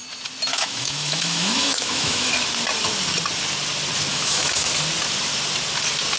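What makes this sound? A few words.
circular saw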